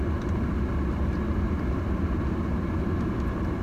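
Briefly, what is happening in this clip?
Paper pastry bag crinkling and rustling in bursts as pieces of a dessert bar are picked out of it, over a steady low hum of the car idling.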